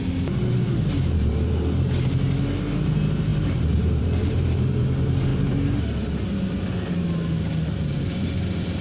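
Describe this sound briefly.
Engine hum and road rumble heard from inside a moving bus, the engine note shifting up and down in pitch as the bus changes speed.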